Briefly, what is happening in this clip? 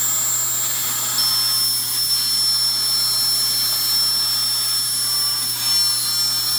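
AKS Accu-Kut CNC plasma table's torch cutting steel plate.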